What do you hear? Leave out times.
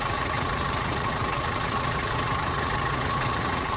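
Taxi engine idling steadily, heard from outside the car.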